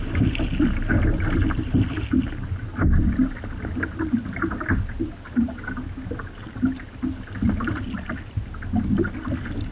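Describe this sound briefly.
Kayak paddle strokes: the blades dipping and splashing stroke after stroke, with water slapping at the hull of a Wilderness Systems Ride 135 fishing kayak and a little wind.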